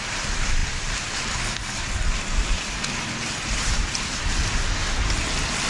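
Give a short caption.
Meat sizzling as it browns in a cast-iron Dutch oven over a campfire, stirred with a wooden spatula: a steady, loud hiss, over a low wind rumble on the microphone.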